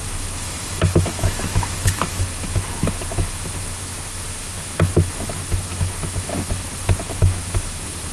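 Computer mouse clicking: scattered sharp clicks and softer taps, with a quick double click about four and a half seconds in, over a low steady hum.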